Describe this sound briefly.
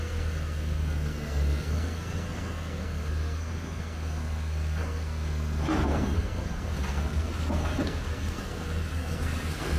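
Hyundai crawler excavator running with a continuous low diesel rumble as it breaks into a concrete building.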